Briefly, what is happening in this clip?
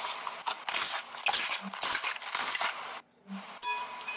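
Hands squeezing, folding and pressing slime.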